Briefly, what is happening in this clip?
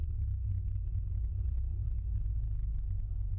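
Classic Mini's A-series four-cylinder engine running as the car rolls slowly along a dirt track, heard from a camera on its bonnet: a low steady rumble.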